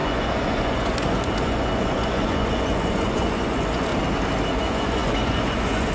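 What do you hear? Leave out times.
Train of passenger coaches rolling along the track: a steady rumble of wheels on rail, with a few sharp clicks.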